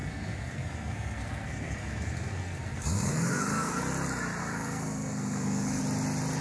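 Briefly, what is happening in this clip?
Chevrolet C10 pickup's engine idling.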